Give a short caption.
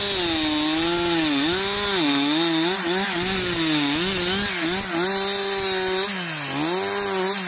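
Stihl MS 361 two-stroke chainsaw cutting wood at high revs. Its engine pitch dips and recovers over and over under load, and rises sharply again several times.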